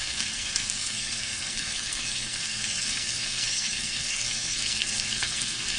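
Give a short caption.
Beef short ribs sizzling in hot oil in a skillet as they brown.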